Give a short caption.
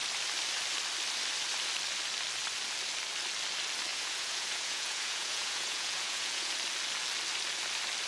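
Marinated chicken pieces deep-frying in hot oil in a steel wok: a loud, steady sizzle throughout.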